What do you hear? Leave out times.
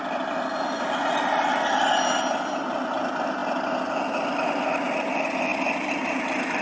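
LGB G-scale Alco diesel model locomotive running along snow-covered garden-railway track with a steady mechanical drone.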